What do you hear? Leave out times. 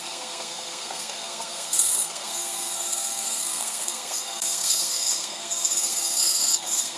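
A hand-held turning tool scraping the surface of a large wooden blank spinning on a wood lathe: a continuous rasping scrape over the lathe's steady hum.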